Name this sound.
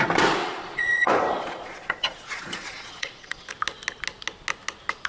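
microwave oven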